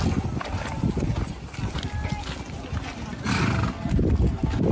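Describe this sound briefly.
A pony's hooves stepping and shifting on gravel and sand, with scattered short clicks, over people talking in the background.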